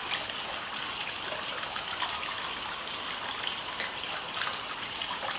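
Steady, even high-pitched hiss, with nothing else standing out.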